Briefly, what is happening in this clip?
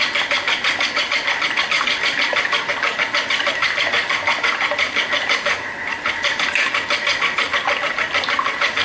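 Wire balloon whisk beating eggs in a plastic bowl: a rapid, steady clatter of the wires against the bowl.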